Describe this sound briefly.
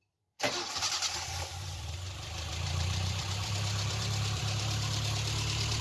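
Classic Mini's four-cylinder A-series engine being started with the key.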